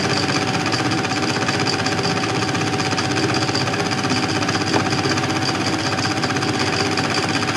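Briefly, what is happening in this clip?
Film projector running steadily: the fast, even clatter of its film-pull mechanism over a constant motor hum, unchanged throughout.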